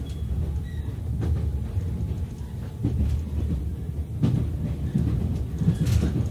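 Cabin noise of a 485-series electric limited express train running: a steady low rumble with a few sharp clicks from the wheels.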